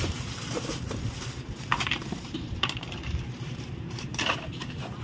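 A few short clinks and crinkles of a plastic bag of rice and bowls being handled, over a steady low rumble.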